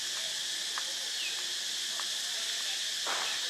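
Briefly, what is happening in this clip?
Steady, shrill chorus of insects buzzing, with scattered faint clicks.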